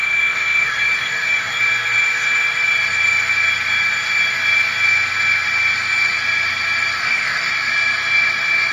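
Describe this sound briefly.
ESU sound decoders in N scale Atlas GP39-2 and Intermountain SD40-2 model locomotives playing EMD diesel engine sound through their small speakers as the consist runs.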